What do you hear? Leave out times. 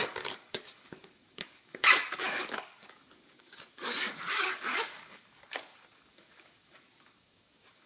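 Zippers of a three-compartment fabric pencil case being pulled open and shut.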